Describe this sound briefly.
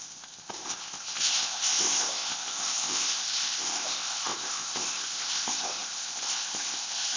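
Chopped tomatoes sizzling in hot oil with onion and spice paste in a kadai, being fried into the curry masala.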